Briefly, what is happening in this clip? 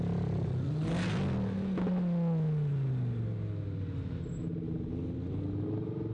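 Supercar engines revving and accelerating one after another, the pitch rising and falling through the gears: a Lamborghini Huracán Performante's naturally aspirated V10 first.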